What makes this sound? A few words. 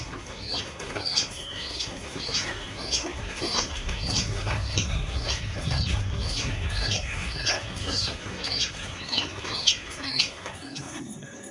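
chick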